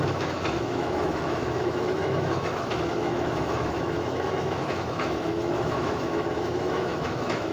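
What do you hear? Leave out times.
Blacksmith's forge running steadily while the copper bar heats: an even rushing noise with a slow low pulsing under it and a few faint clicks.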